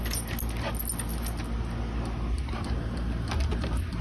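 A dog's collar tags jingling lightly, in scattered short metallic clinks.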